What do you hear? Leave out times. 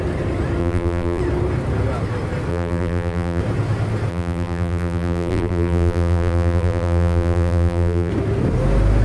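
Small wooden boat's engine running steadily.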